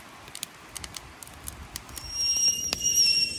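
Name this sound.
kettle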